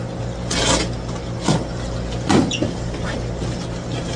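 Handling noises: a brief rustle about a second in, a soft knock, then one sharp knock about halfway through and a small click near the end, over a steady low hum.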